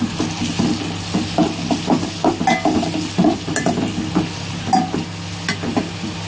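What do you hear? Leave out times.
Sliced onions tipped into hot oil in an aluminium pot.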